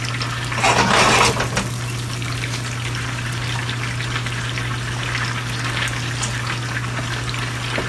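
Butter and lemon juice meunière sauce boiling hard in a frying pan: a steady bubbling crackle, with a louder burst of noise about a second in. A steady low hum runs underneath.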